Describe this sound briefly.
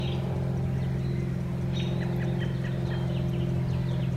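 A pack of coyotes howling and yipping.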